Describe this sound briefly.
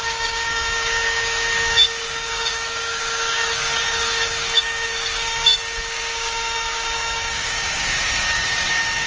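CNC router spindle running with a steady high whine while its small end mill cuts into a wooden board, with a constant hiss of cutting.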